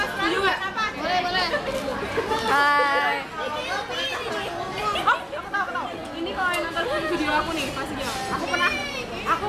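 Young women talking in conversation at a table, the talk continuing with no pause.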